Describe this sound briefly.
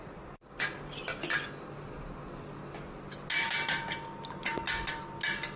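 A steel spoon clinking and scraping against stainless-steel kitchen vessels in three short bursts of rapid taps, the last with a brief metallic ring. It is the sound of stirring milk in a steel tumbler and beating eggs in a steel bowl.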